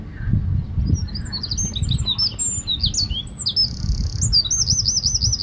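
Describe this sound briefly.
Eurasian wren singing.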